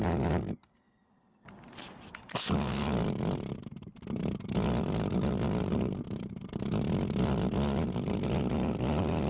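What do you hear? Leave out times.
Homemade valveless pulse jet made from aerosol cans running with a loud, steady, deep buzzing drone.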